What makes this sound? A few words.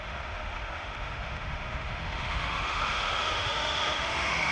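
RC airplane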